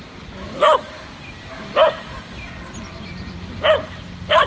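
A dog barking: four single sharp barks, unevenly spaced about one to two seconds apart.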